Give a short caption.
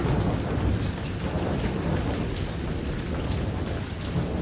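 Rain falling in a thunderstorm, with a continuous low rumble of thunder underneath and irregular sharp ticks of drops landing close by.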